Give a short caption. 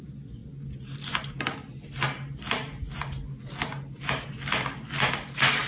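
Chef's knife slicing a banana pepper into thin strips on a plastic cutting board.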